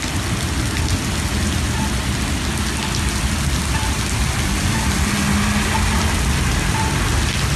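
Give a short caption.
Heavy rain pouring steadily onto wet pavement and street.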